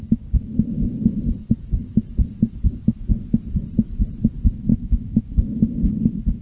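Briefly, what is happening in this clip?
A person's heartbeat.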